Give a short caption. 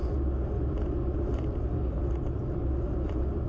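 Steady wind rush buffeting the microphone of a camera moving along an asphalt road, mixed with the hum of tyres rolling on the road surface.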